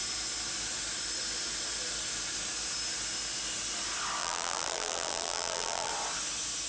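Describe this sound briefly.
Seaplane's turboprop engine running steadily while the aircraft taxis on the water, a loud even whine and hiss.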